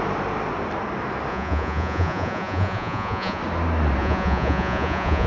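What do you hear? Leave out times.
Gulfstream G550 business jet taxiing.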